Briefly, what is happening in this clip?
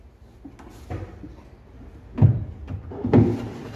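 Hollow wooden knocks and thuds of melamine particleboard being handled: spacer boards laid down and a melamine drawer box set on them against the cabinet. About five bumps.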